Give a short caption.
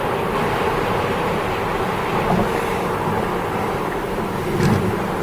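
Steady tyre and road noise heard inside the cabin of a 2020 Tesla Model S at highway speed, with no engine note from the electric drive.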